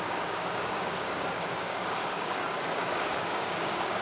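Heavy rain falling on a car's roof and windshield, heard from inside the cabin as a steady, dense hiss.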